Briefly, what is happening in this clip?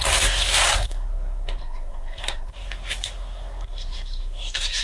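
Hand food-preparation sounds at a worktop.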